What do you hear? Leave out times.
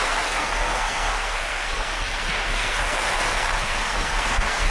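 Steady wash of small waves on a shell and pebble beach.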